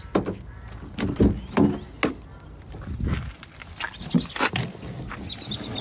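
Car being unlocked with the key fob and the driver's door opened and climbed into: a string of separate clicks and thumps, the loudest about one and a half seconds in.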